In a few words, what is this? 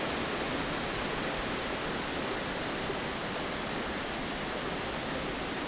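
rushing water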